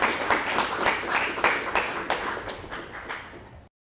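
Audience applauding, dense clapping that thins and fades over the last second, then cuts off abruptly just before the end.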